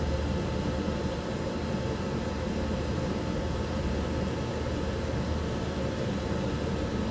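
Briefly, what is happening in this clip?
Outdoor unit of a three-phase air conditioner running.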